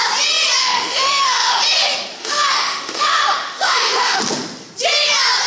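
A cheerleading squad shouting a cheer in unison in short rhythmic phrases about a second apart, with thuds from the routine.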